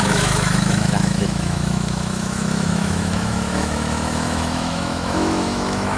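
A motor vehicle passing on the road, its engine loudest at the start and fading away over the next few seconds.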